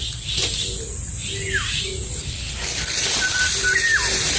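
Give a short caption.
Forest birds calling.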